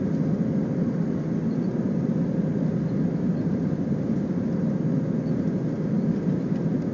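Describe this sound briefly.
Airbus A319 taking off, heard from the cabin over the wing.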